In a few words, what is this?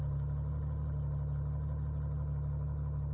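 car engine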